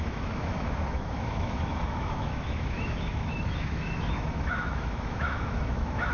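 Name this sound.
crow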